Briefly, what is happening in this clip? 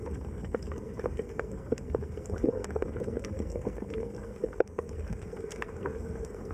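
Underwater ambience.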